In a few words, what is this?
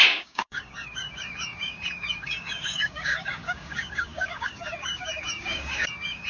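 chirping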